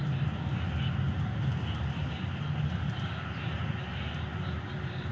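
Keikyu 1000 series electric train running at speed, heard from inside the car behind the driver's cab: a steady rumble of wheels on rail with running noise over it.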